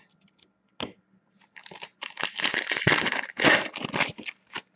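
Foil trading-card pack wrapper being torn open and crinkled, a dense crackling rush in the middle lasting about two and a half seconds. A few short clicks of cards being handled come before and after it.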